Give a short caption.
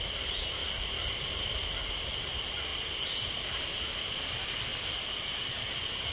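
Steady high-pitched drone of insects over a background hiss.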